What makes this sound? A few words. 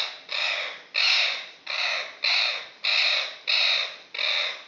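parrot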